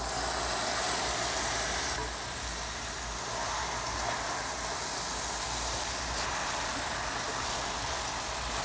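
Raw chicken liver frying in hot coconut oil with sliced onions: a loud sizzle that jumps up as the liver goes into the pan, easing slightly after a couple of seconds, then holding steady.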